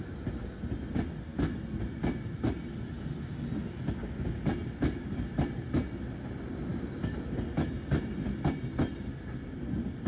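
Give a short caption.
Class 390 Pendolino electric train running along the platform: a steady rumble of wheels on rail with regular, repeating clicks as the bogies cross the rail joints.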